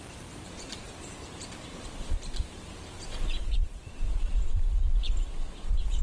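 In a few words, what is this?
songbird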